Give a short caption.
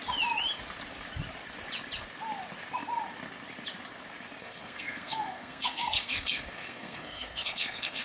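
Several songbirds calling: quick high chirps and twitters that come in clusters.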